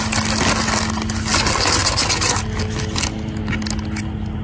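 Plastic zip-top bag crinkling and rustling as it is handled and powdered sugar and cocoa are tipped into it, with a soft scrape of the paper boat; the rustling is busiest around the middle.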